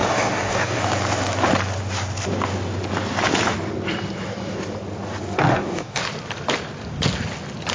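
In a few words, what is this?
bucket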